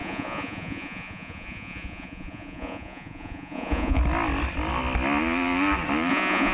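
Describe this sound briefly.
Kawasaki 250 motocross bike's engine racing hard on the track, its pitch rising and falling over and over as the rider opens and rolls off the throttle and shifts through the gears, with wind rumble on the microphone.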